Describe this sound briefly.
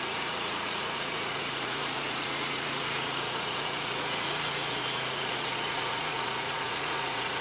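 Wood-Mizer hydraulic portable bandsaw mill running steadily, its engine humming under the hiss of the band blade cutting through a red oak log.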